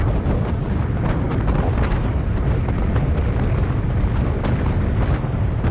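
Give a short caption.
Heavy wind buffeting on a bike-mounted camera's microphone during a fast downhill ride: a loud, steady low rumble with constant crackle.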